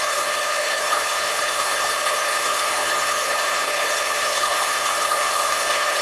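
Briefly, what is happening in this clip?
A SawStop cabinet table saw running steadily as it rips through a plywood panel.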